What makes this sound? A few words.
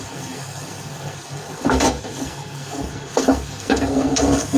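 spatula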